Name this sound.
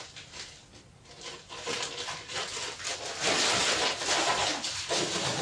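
plastic bag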